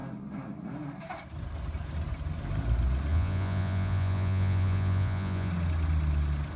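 A 1949 Packard's straight-eight engine is cranked, catches about one and a half seconds in, and then settles into a steady run. The engine is being restarted after sitting for years with stale fuel.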